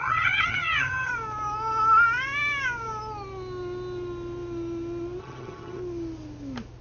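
A cat's long, drawn-out yowl, the hostile caterwaul of a cat facing a rival. It rises sharply, wavers up and down twice, then settles into a low steady moan before falling away and stopping about seven seconds later.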